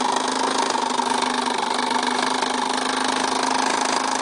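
Small steam engine of a Krick Anna model steam launch running fast on its fired boiler: noisy, a rapid steady beat over a continuous hiss.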